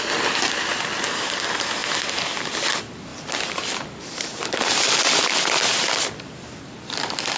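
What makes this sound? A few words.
plastic bag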